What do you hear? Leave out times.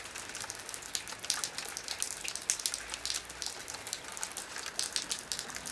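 Rain falling outdoors, with many irregular drops ticking.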